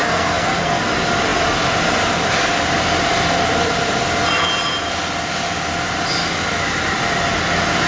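Steady whir of running mask-making machinery: a constant whine over a rushing hiss, dropping slightly in level near the end.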